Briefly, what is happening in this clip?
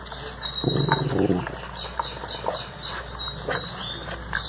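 Dogs licking a block of ice in a plastic dish, with small wet clicking licks.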